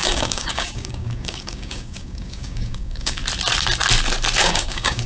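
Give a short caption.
Wrappers of 2015/16 Upper Deck Portfolio hockey card packs being ripped open and crinkled by hand.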